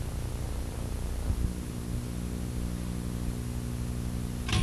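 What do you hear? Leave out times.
Steady low hum and hiss from VHS tape playback, with a thin high whine.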